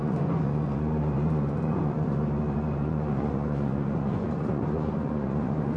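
Steady running noise inside a moving diesel tourist train's passenger car, with a constant low hum under the rail and wheel noise.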